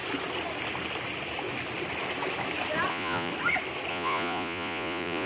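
Shallow forest stream running steadily, with children splashing in the water. High children's voices call out over it in the second half.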